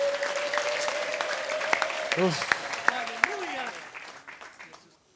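A congregation applauding, a dense patter of hand claps that swells right away and fades out about four and a half seconds in. A long steady held tone runs over the clapping, and a voice calls "Amen" near the middle.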